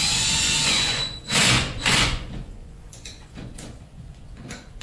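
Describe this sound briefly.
Cordless drill driving bolts on a garage door torsion spring's centre bracket.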